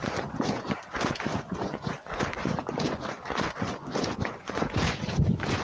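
Footsteps of a person walking, irregular knocks a few times a second, with a heavier thump near the end.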